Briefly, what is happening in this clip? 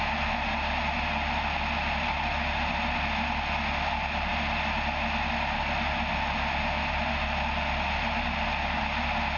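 A light aircraft's engine and propeller running steadily in level flight, an even drone that holds constant throughout.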